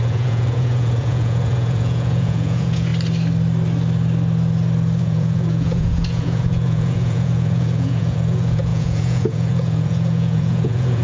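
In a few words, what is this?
machine hum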